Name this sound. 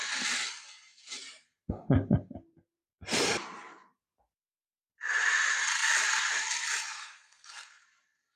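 toy motor gearbox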